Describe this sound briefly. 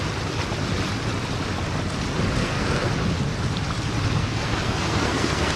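Steady wind and water noise on open water, with a low, even engine drone underneath.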